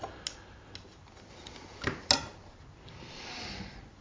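Light clicks and knocks of a charger's crocodile clamp and a cotton-wool-wrapped bolt being handled on a wooden workbench, the sharpest click about two seconds in, then a brief soft rustle near the end.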